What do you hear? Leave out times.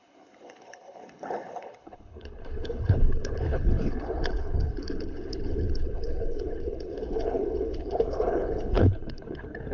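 Underwater sound picked up by a camera mounted on a speargun. It starts nearly silent with faint clicks.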